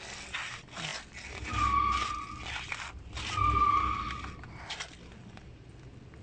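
Spin-on oil filter being twisted tight by hand, gripped through sandpaper: rustling and scraping, with two squeaks of about a second each as it turns.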